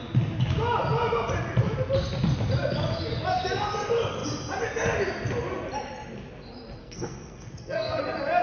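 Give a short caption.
A basketball bouncing on a hardwood gym floor during live play, with indistinct voices echoing in a large hall.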